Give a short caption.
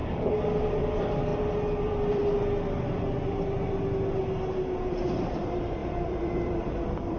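Mercedes-Benz O345 city bus with a ZF 4HP-500 automatic gearbox running under way: a steady low drivetrain rumble with a whine that falls slowly in pitch, as the bus slows.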